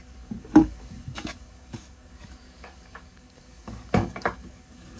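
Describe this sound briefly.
Handling noise from a small guitar combo amp's wooden cabinet and loose particleboard back panel being lifted and turned over: scattered knocks, taps and light scrapes.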